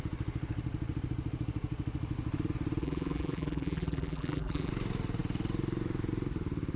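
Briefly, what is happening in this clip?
Motorcycle engine running at low revs close by, with a steady, even pulsing beat as the bike rolls slowly along.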